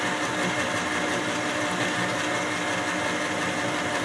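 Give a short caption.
Milling machine slot-cutting extruded aluminium with a 3/4-inch four-flute end mill: the spindle runs and the cutter chews steadily through the metal. It is a constant machine sound with several held tones and no change in level.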